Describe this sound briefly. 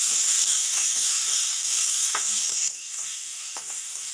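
Boiled peanuts sizzling in hot sesame-oil tempering in a non-stick pan while a wooden spatula stirs and tosses them, with scattered scrapes and knocks of the spatula on the pan.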